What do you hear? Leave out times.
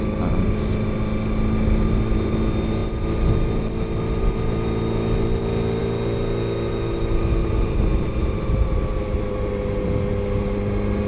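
Honda CBR400RR's inline-four engine running under way, heard from a helmet camera with wind rushing over the microphone. The engine note sags a little.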